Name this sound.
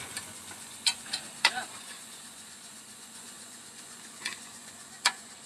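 drilling rig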